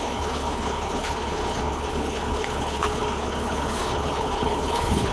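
Steady mechanical hum with a constant tone, and a single sharp click about two and a half seconds in.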